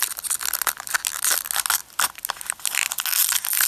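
Thin plastic surprise-egg capsule and its sealed film lid crinkling and crackling as the lid is peeled off, in a fast, irregular run of crackles.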